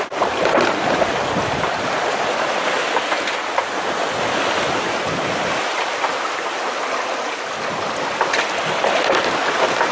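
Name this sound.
water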